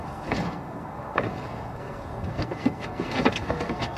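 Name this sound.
roof tiles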